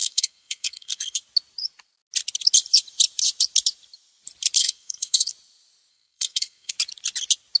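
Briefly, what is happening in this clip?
Mouse squeaking and chittering.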